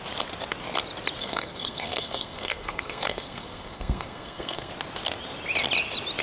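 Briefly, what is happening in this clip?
Knife blade scraping shavings off a piece of fatwood onto bark: irregular short scraping strokes. Birds sing high chirping trills in bursts behind it.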